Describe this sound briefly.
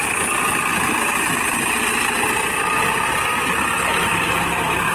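Farm tractor's diesel engine running steadily under load as it pulls a disc plough through the field.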